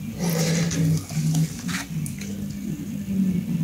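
Low room hum with faint soft rustling and handling noises.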